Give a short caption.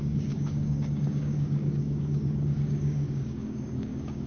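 A steady low mechanical hum, with a high, unbroken insect chirring above it and a few faint clicks.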